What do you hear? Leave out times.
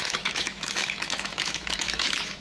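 Foil-lined plastic packets of batter powder crinkling and crackling as they are handled and shaken out over a steel mixing bowl.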